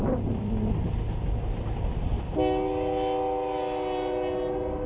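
Passenger train running in the gorge below, then its locomotive's air horn sounds one long blast about halfway through, a chord of several steady notes lasting about two and a half seconds. A rumble of wind and train noise comes before the horn.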